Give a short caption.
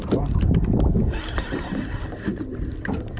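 Close knocks and rustles of hands handling a fishing rod, line and baitcasting reel right at a chest-worn microphone, over a steady low rumble of wind and water around the boat at sea.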